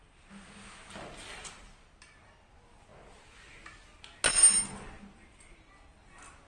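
Steel hand tools handled against a bare car cylinder head during valve clearance adjustment, with light rustling and ticking of metal. About halfway through, one sharp metallic clink rings briefly and is the loudest sound.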